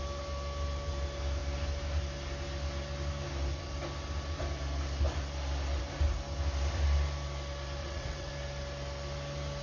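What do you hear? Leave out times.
Neato D7 robot vacuum running: a steady motor hum with a thin, even whine over it, and a few faint knocks along the way.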